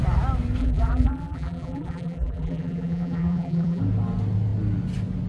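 A motor vehicle engine running close by: a low rumble at the start, then a steady low hum that grows stronger about halfway through, under scattered low speech.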